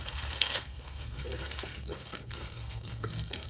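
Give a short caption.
Close-miked eating.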